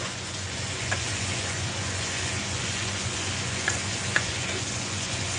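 Squid, bell peppers and onion sizzling in a frying pan as the sauce cooks down, nearly done, stirred with a plastic spatula that taps the pan a few times. A steady low hum runs underneath.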